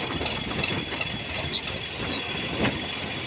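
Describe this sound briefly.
Fishing boat's engine running steadily with a fast, even chugging.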